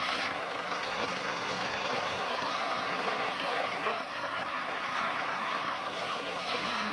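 Pickup truck engine running as the truck drives through a shallow rocky river, mixed with the steady rush of the water and splashing.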